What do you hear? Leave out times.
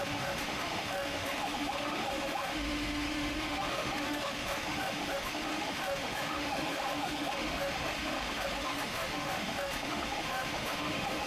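Prusa MK4 3D printer printing at speed: its stepper motors buzz and whine in quick, shifting tones as the print head darts about, over a steady hiss, with frequent small ticks.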